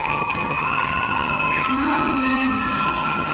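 Audience cheering and shouting, with long, high-pitched held cries.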